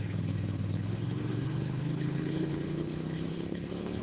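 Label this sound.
motorcycle engine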